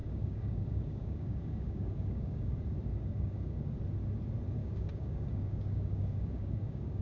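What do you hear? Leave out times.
Steady cabin noise inside an Embraer E170 airliner on approach: a constant low rumble of its wing-mounted GE CF34 turbofans and the airflow, with a faint steady high whine above it.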